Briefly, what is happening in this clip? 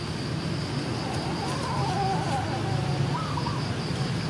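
Cats meowing faintly a few times.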